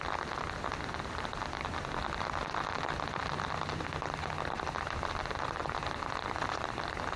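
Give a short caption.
Rain falling on an umbrella held just overhead: a dense, steady run of drop hits.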